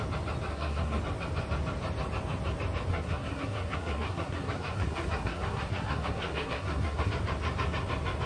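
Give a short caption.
2-10-0 steam locomotive Strasburg Railroad No. 90 working uphill under load with a freight train, its exhaust chuffing steadily over a low rumble.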